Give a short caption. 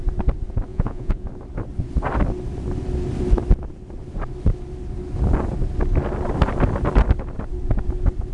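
Boat motor running steadily underway, a constant hum, with wind buffeting the microphone in heavy rumbles and frequent irregular thumps.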